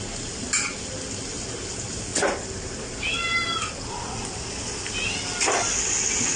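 Raw chicken pieces going into a pot of frying onion-tomato masala: a faint steady sizzle with a few sharp knocks of a metal slotted spoon against the aluminium pot. About three and a half seconds in, a cat meows once, briefly.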